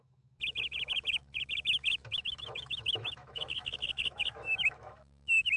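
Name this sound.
budgerigar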